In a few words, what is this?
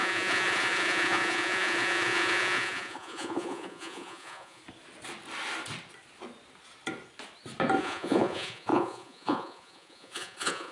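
table saw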